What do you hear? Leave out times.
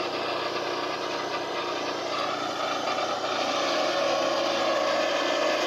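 Engine of a Peterson circular-blade portable sawmill running steadily while the blade cuts along a log.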